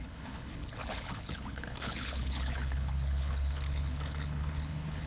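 Shallow water in a plastic kiddie pool splashing and trickling as a toddler moves her hands and toys through it, with a sharper splash about two seconds in. From shortly after that a steady low motor hum runs underneath.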